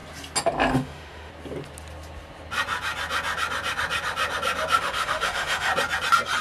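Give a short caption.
A flat hand file worked by hand across the edge of a cherry-wood bucksaw arm, shaping a curve: quick, regular back-and-forth scraping strokes.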